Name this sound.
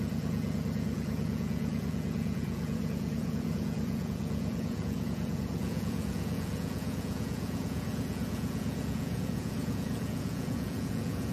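car engine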